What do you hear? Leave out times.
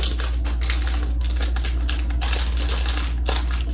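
Clear plastic bags of Lego pieces crinkling and rustling as they are handled.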